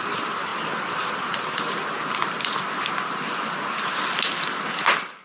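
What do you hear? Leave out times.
Wood campfire embers crackling faintly: scattered sharp pops and snaps over a steady soft hiss.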